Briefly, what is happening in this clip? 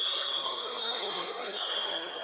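Players' court shoes squeaking repeatedly on an indoor gym floor during a volleyball rally, over a steady echoing hall background.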